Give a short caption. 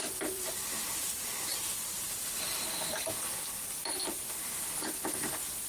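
Irregular sharp metallic clicks and knocks, about a dozen, some ringing briefly, as a metal lathe's four-jaw chuck is rotated by hand. A large twist drill sits in the cast-iron workpiece's bore.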